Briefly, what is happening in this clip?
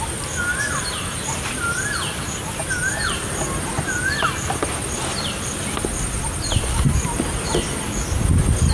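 Outdoor ambience.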